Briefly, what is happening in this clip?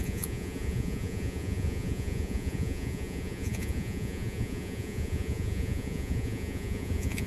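Steady low engine rumble at an even level, with a few faint, brief high clicks scattered over it.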